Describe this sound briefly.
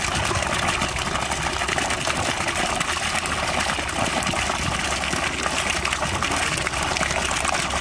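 Water pouring and splashing while raw mutton is washed in a metal pot, a steady rush of water.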